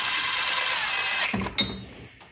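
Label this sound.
power drill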